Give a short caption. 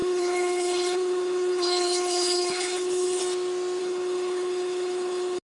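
Router in a router table running with a steady high whine.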